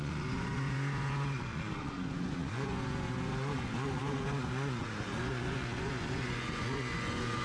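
Two-stroke snowmobile engine running hard under throttle. Its pitch rises and falls as the throttle is worked, dipping about two seconds in and climbing again near the end.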